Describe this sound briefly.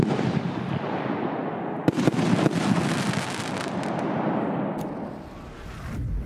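Piromax PXB3910 'Nitrogen' consumer fireworks battery (47 shots, 25/30/48 mm) firing: sharp reports over dense crackling.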